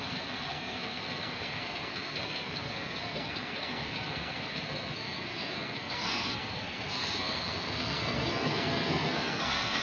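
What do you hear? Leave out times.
Truck engine running with a steady rush of water as the truck drives through a flooded road.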